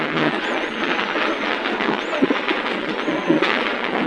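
Rally car driven hard on a tarmac stage, heard from inside the cabin: steady engine and road noise, with a couple of short knocks in the second half.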